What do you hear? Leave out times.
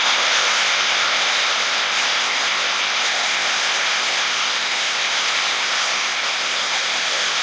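Heavy rain falling on a sheet roof: a steady, unbroken downpour hiss with no thunder.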